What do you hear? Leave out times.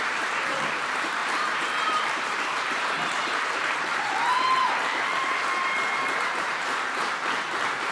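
Audience applauding steadily.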